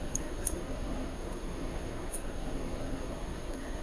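A handful of faint computer mouse clicks at irregular intervals, over a low steady hum.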